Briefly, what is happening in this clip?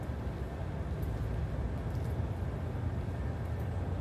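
Tugboat's diesel engine running steadily, a continuous deep, low sound.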